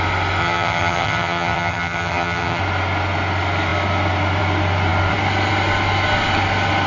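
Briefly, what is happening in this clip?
Kubota DC-70 Plus rice combine harvester running: a steady diesel engine drone, which gets louder.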